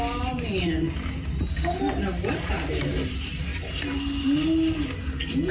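Indistinct voices speaking in short bursts over a low steady hum, with no clear words.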